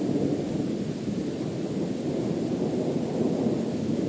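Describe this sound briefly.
Distant thunder from a thunderstorm, rumbling steadily without a break.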